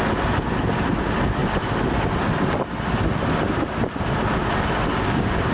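Engine of a motorized outrigger boat (bangka) running steadily while the boat cruises, a loud rough drone.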